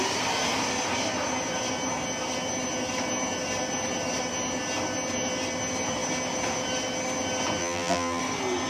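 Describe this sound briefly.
Shop vacuum running steadily without a break: an unbroken whine over a constant rush of noise.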